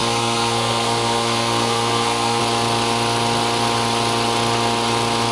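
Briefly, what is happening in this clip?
Petrol-engine inflator fan running steadily, blowing cold air into a hot-air balloon envelope during cold inflation. The engine note shifts abruptly several times.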